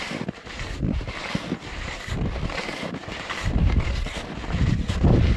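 Wind buffeting the microphone, with repeated low swishes and thuds of hunting skis striding through snow, under a second apart and heaviest about two thirds of the way through.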